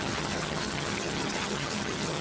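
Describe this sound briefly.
Steady gentle rain, an even hiss of falling drops with scattered faint drop ticks.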